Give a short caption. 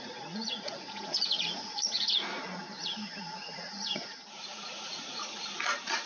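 Black-capped vireo singing: short, quick, downslurred high notes in small clusters.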